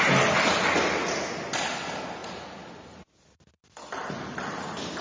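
Table tennis rally: the ball clicking off the rubber-covered bats and bouncing on the table, echoing in a large hall. The sound cuts out completely for about half a second two-thirds of the way through, then the ball hits resume.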